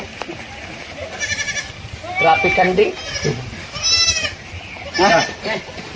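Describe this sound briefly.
Goats bleating, a few separate calls one after another, some of them high-pitched.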